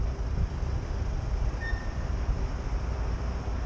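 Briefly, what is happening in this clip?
City road traffic noise heard while cycling.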